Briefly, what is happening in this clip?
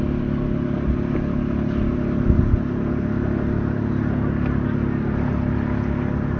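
Motorhome driving on the road: steady engine drone and road rumble.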